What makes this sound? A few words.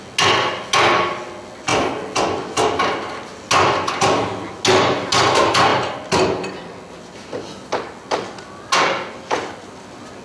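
hammering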